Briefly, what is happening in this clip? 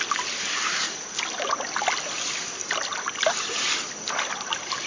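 Hands scooping and pushing wet gravel and pebbles in shallow stream water: repeated splashing with the crunch and rattle of small stones.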